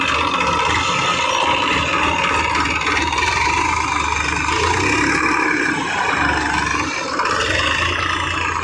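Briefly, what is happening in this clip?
Diesel engines of a Massey Ferguson 7250 DI tractor and a JCB backhoe loader running together, with rattling, as the backhoe's bucket pushes the tractor out of deep sand.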